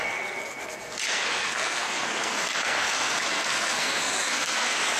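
Ice hockey play in an indoor rink: a thin steady tone for about a second and a half, then a sharp knock and a steady rush of rink noise, with a couple of faint stick or puck clicks.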